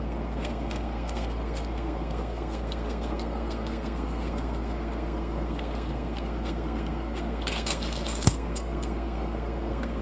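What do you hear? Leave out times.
Half-dollar coins clinking as a paper coin roll is opened and the stack handled in the hand.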